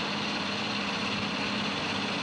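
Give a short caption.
Diesel engine of a loaded MAN logging truck running steadily, growing louder as the truck draws near.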